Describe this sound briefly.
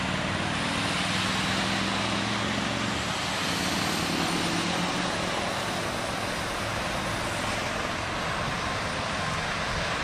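Steady freeway traffic noise from vehicles passing.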